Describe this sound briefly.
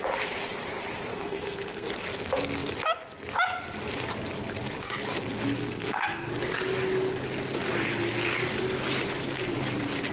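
Ground pork frying in a wok over a steady sizzle, stirred with a spatula that scrapes and clicks against the pan at irregular moments.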